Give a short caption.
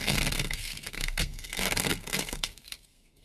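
Knife blade slicing down through a block of stacked black and white hook-and-loop (Velcro) strips: crisp, dense crackling and tearing of the hooks and loops, in repeated strokes with a few short pauses.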